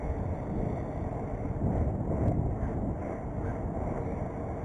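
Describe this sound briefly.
BMX bike being ridden along an asphalt street.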